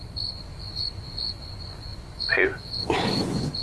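Crickets chirping steadily in the background, a few short high chirps a second.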